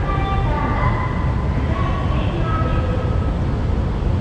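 Steady low rumble while riding down a station escalator, with a faint public-address voice over it.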